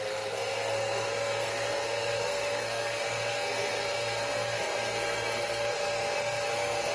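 Cooling fan of an Anker PowerHouse II 400 portable power station running while its inverter supplies about 100 W: a steady whirring hiss with a low hum, its pitch rising briefly at the start and then holding.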